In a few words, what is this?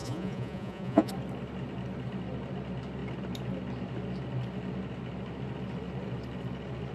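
drinking glass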